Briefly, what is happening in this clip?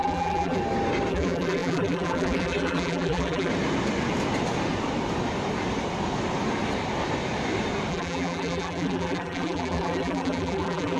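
LHB passenger coaches of an express train running through at speed, with a steady loud rumble and the clatter of wheels on the rails.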